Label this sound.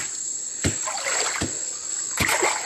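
water splashing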